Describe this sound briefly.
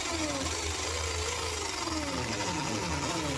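Corded electric drill boring into a wall, its motor running loudly with the pitch repeatedly sagging as the bit is pressed in and climbing back as the pressure eases.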